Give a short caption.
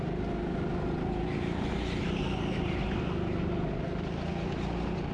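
Indoor go-kart engine running steadily under throttle, heard from the driver's seat, its pitch rising and falling a little through the corners. Several brief hisses come over it along the way.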